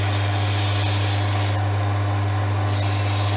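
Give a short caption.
Axminster Craft wood lathe's motor humming steadily while fine-grit sandpaper hisses softly against spinning olivewood pen blanks.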